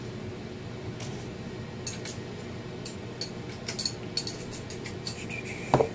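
Steel hand tool clinking against a turbocharger's metal housing as he works on its bolts: a run of light, irregular metallic clicks, with one heavier knock near the end.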